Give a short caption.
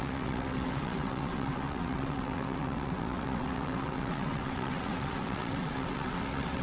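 Orchard atomizer sprayer running steadily: a constant mechanical drone with one steady hum, unchanging in speed.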